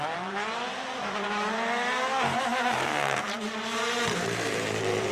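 Toyota GR Yaris Rally1's turbocharged four-cylinder engine revving hard as the car accelerates. The pitch climbs, drops back and climbs again several times through gear changes, then settles lower about four seconds in.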